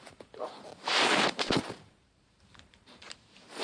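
Handling noise: a few clicks and knocks, with one short loud burst of rustling about a second in.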